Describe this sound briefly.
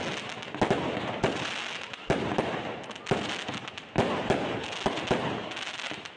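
Fireworks display: shots launching and shells bursting in a fast, irregular series of loud bangs, over a continuous hiss between them.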